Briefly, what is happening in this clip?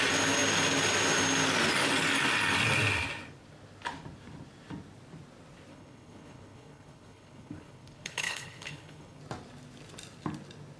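Countertop electric blender dry-grinding roasted nuts and seeds into a coarse powder.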